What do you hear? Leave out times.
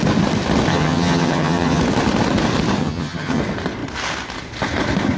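A burning stock of fireworks going off uncontrolled: a dense, continuous barrage of bangs and crackling, with a few faint whistles from rockets.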